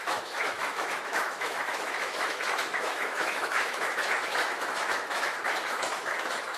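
Audience applauding: many people clapping steadily, fading out near the end.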